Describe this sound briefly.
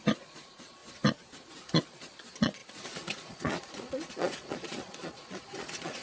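Sow grunting while newborn piglets suckle.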